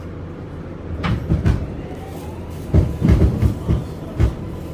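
New York City Subway 7 train running on elevated track, heard from inside the car: a steady low hum with a faint motor whine that rises and then holds. Two clusters of heavy clacks from the wheels over rail joints come about a second in and again from about three seconds in.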